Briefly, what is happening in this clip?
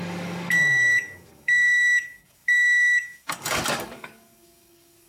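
Microwave oven running with a steady hum that winds down as it stops.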